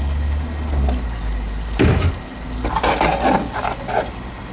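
Metal slotted skimmer knocking and scraping against a metal pot while lifting out fried battered prawns: one sharp knock about two seconds in, then a run of lighter clinks and clatters.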